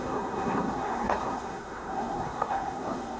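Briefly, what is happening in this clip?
Tennis ball struck back and forth with rackets in a rally.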